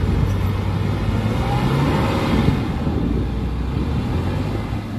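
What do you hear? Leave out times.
Land Rover Discovery 4's engine running under load and revving up and down several times as it tries to drive its sand-buried wheels out of soft dune sand.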